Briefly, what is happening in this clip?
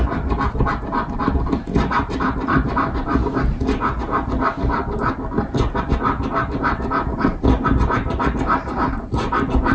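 A coin scratching the scratch-off coating from a scratchcard in quick, rapid strokes.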